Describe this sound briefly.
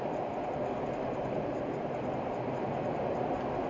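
Steady road and tyre noise with engine hum inside a car cruising at expressway speed, heard from within the cabin.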